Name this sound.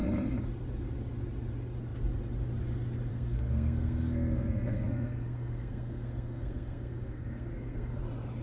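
snoring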